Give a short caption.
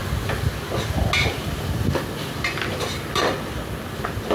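Metal ladle scraping and clinking against the inside of an aluminium pressure cooker as thick masala is stirred, in irregular strokes.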